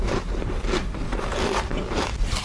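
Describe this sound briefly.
Repeated bites into chunks of soft frost ice, crunching and crackling as the frost crumbles in the mouth.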